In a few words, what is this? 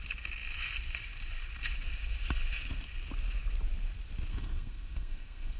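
wind noise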